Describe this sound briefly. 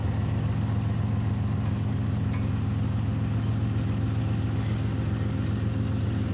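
Diesel freight locomotive engine running steadily at an even speed, a low drone that holds without change.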